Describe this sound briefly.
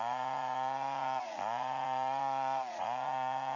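Chainsaw running under load, cutting.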